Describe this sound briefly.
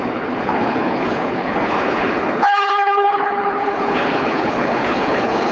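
R62A subway train approaching and running through the station.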